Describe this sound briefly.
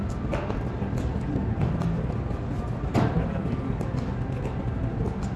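Sharp heel strikes of honor guards' boots on a marble floor, echoing in a large stone hall over a low steady background.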